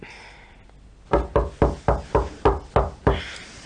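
Rapid knocking on a door: about eight quick, evenly spaced knocks, roughly four a second, starting just over a second in.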